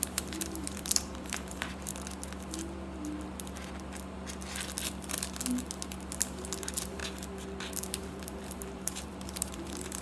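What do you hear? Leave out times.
Thin clear plastic sheet crinkling and crackling as it is folded and creased by hand: many small irregular crackles, over a steady low hum.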